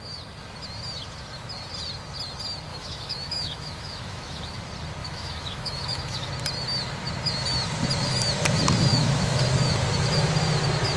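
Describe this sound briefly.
A bird chirping over and over.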